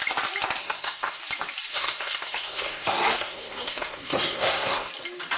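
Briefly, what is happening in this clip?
Fresh sweet basil leaves deep-frying in hot oil in a cast iron skillet.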